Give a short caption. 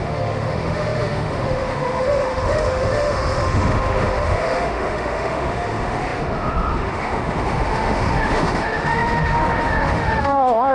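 Stark Varg electric dirt bike under way on a dirt trail: the electric motor's whine rises and falls with the throttle over a steady low rumble.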